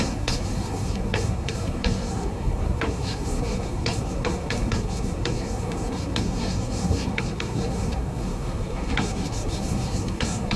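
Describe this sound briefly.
Chalk writing on a chalkboard, faint: a quick, irregular run of sharp taps and short scratches as letters are written, over a faint steady hum.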